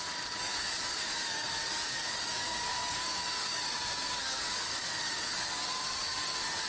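Cinewhoop FPV drone's motors and ducted propellers whining steadily over a rushing hiss, the pitch wavering slightly with throttle changes.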